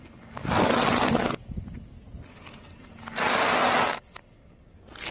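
Car tyre crushing brittle snacks on asphalt: two loud crunches about a second long each, the second from a scatter of dry yellow sticks snapping under the tread, followed by a couple of short sharp cracks.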